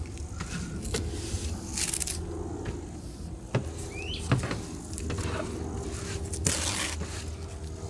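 Smoking kindling on the ashes of a campfire, smoldering just before it catches: faint hissing and crackling with a few sharp pops, and two short bursts of hiss about one and a half and six and a half seconds in.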